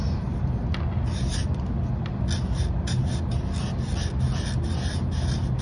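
Black felt-tip marker drawing on paper: a run of short strokes of the tip across the sheet, one after another, over a faint steady hum.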